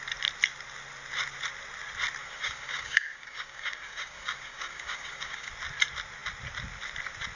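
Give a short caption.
Close-up chewing of a mouthful of white sesame seeds: irregular small crackles and clicks, with a metal spoon scraping across the ceramic plate.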